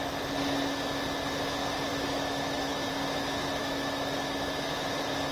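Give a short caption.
Twin-engine radio-controlled plane's motors and propellers running at a steady pitch, heard through the onboard camera with a rush of air under the hum.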